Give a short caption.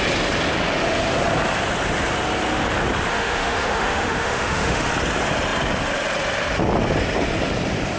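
Sodi RT8 rental karts' single-cylinder four-stroke engines running as the karts lap a wet track.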